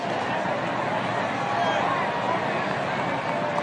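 Steady ballpark crowd noise. Just after the start there is one sharp pop of a pitched ball hitting the catcher's mitt.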